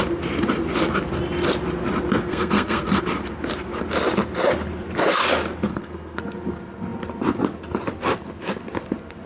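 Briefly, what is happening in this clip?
Scissors slitting and scraping along the packing tape of a cardboard box in short, irregular strokes, with tape tearing.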